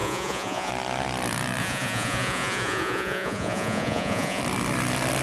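Several motocross dirt bike engines running and revving on the track, their overlapping pitches rising and falling as the riders work the throttle.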